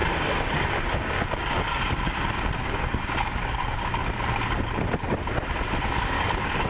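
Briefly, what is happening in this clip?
A Mini's Rover K-series VVC four-cylinder engine running on track under heavy wind and road noise.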